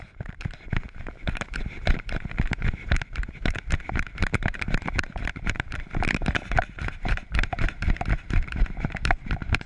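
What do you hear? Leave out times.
Footsteps and handling noise from a body-worn camera as the wearer walks quickly.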